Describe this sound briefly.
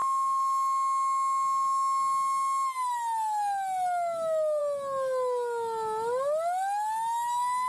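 A restored Edwards Model F electric siren wailing, very loud and high-pitched. It holds a steady high tone.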